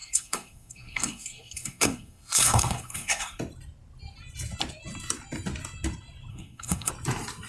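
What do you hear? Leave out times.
Irregular small clicks, taps and plastic rattles of hands dismantling a chainsaw's carburetor area with a screwdriver, working the air filter adapter loose.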